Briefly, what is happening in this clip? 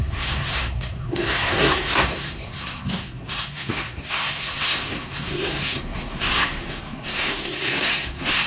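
Irregular handling noises.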